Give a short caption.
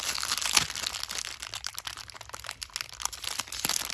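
Thin clear plastic packaging bag around a Beyblade part crinkling and crackling as fingers work it open.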